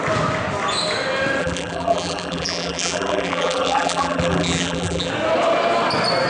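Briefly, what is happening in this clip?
Athletic shoes squeaking on a hardwood gym floor in many short, high chirps, over a mix of players' voices, with a few sharp ball thuds echoing in a large hall.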